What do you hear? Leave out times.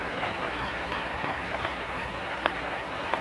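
Steady hiss and crackle of a worn 1940s optical film soundtrack, with no clear action sound over it.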